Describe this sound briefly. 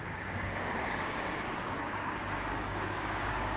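Emergency vehicles driving past one after another: engine and tyre noise swells and fades as each passes, several times over.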